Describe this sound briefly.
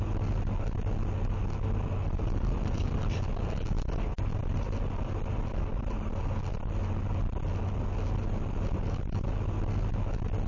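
Steady road and engine noise inside a moving car, picked up by a dashcam, with a strong low hum.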